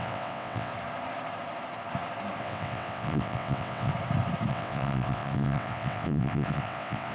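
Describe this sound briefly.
A steady mechanical hum made of several tones.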